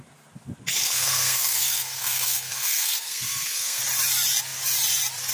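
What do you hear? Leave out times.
Electric angle grinder cutting into tire rubber, with a harsh, gritty grinding noise. It runs in three long spells.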